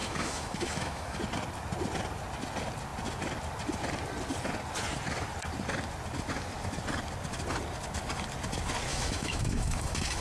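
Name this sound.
horse hooves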